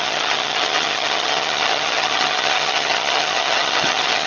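2005 Hyundai Grandeur TG's engine idling steadily with the hood open, with a soft low knock about four seconds in.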